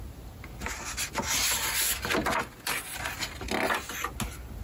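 A page of a hardcover picture book being turned by hand: faint, soft paper rustles and rubs spread over a few seconds, with a small tick about three seconds in.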